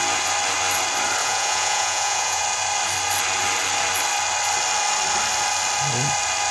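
Electric chainsaw chain sharpener running at a steady speed, its grinding wheel giving a steady motor whine with a few faint ticks, while it grinds down the tops of the chain's rakers (depth gauges).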